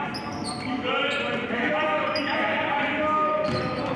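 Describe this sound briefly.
Basketball being dribbled and bouncing on a hardwood gym floor amid players' and coaches' voices, all echoing in a large hall.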